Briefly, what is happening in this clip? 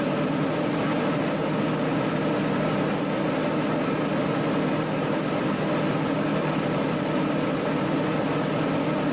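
Single-engine propeller airplane's piston engine and propeller droning steadily in cruise flight, heard inside the cockpit with a constant rush of airflow noise.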